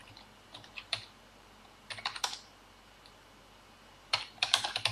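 Typing on a computer keyboard: short bursts of keystrokes about a second and two seconds in, then a quicker run of keys near the end.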